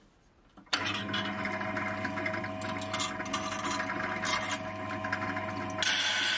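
Powered sharpening machine starting up about half a second in, its motor running with a steady hum and whine while the chipped knife edge grinds against the spinning abrasive wheel with a gritty scraping and small irregular ticks. Shortly before the end the hum drops and the grinding turns into a louder, harsher hiss.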